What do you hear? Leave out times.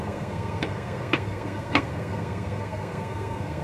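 Hot frying oil poured from a saucepan onto raw chili-garlic sambal in a clay mortar, sizzling steadily with scattered crackles. There are three short louder hissing surges.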